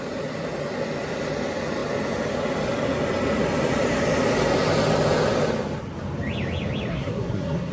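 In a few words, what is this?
gas burner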